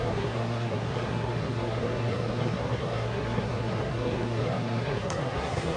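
Steady hum and rumble inside a New Flyer XDE60 diesel-electric hybrid articulated bus as it runs, with a faint tick about five seconds in.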